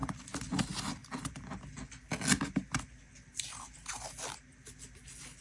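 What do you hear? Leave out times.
Close-up handling of paper and washi tape: tape strips pressed and smoothed onto a journal page, with paper scraping, crinkling, tearing and small taps in irregular bursts.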